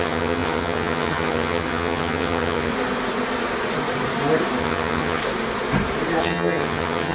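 Steady buzzing hum of a large honeybee colony with its comb exposed, with a few low thuds near the end.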